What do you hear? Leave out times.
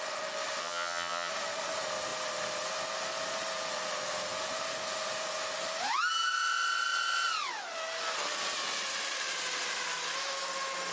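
FPV quadcopter's brushless motors and propellers, heard from on board as a steady high whine over a hiss.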